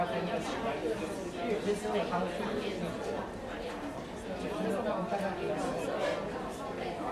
Da'an District, Taipei - Eslite Bookstore
信義區, 台北市 (Taipei City), 中華民國, 13 July